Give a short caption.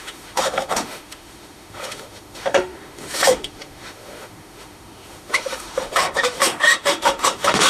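Metal clinks, rattles and knocks as an old Briggs & Stratton 3 HP engine is handled and worked on at its recoil-starter housing.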